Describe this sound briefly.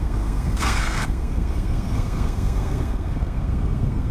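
Wind rushing over the microphone of a moving motorcycle, with the bike's engine and road noise under it as a steady low rumble.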